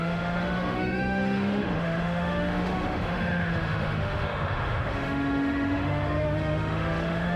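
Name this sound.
car engine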